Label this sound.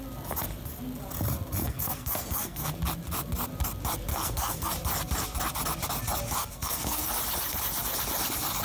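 pencil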